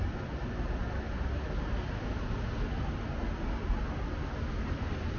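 Steady urban background noise: a constant deep rumble under an even hiss, with no single sound standing out.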